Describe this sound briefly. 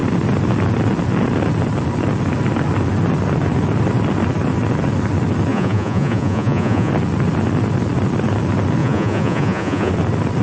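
Space Shuttle's solid rocket boosters and main engines firing during ascent: a low, steady rumble that holds an even level throughout.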